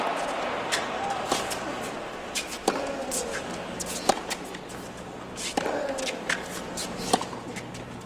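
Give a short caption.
A tennis rally on a hard court: a string of sharp racket strikes and ball bounces.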